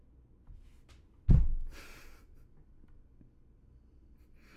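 A sharp puff of breath hits a close microphone about one and a half seconds in, followed by breathy exhales and another breath near the end: a person stifling a laugh.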